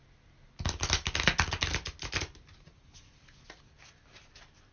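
A deck of oracle cards being shuffled by hand: a rapid, dense flurry of card clicks lasting about a second and a half, followed by a few light taps.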